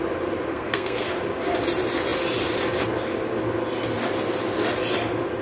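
Stick-welding arc crackling and hissing steadily as a coated electrode is run along the sheet steel of a truck cab floor.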